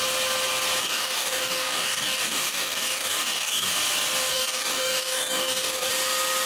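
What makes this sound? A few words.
air blower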